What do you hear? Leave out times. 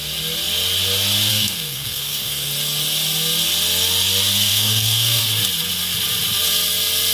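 Benelli Leoncino 500's parallel-twin engine running through a Mivv Oval slip-on exhaust, its pitch rising and falling several times.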